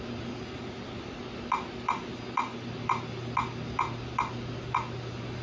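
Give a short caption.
Key-press clicks from a Clover touchscreen's on-screen number pad.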